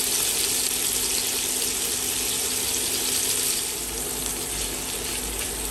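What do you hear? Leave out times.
Beef tocino sizzling as it fries in oil in a nonstick wok.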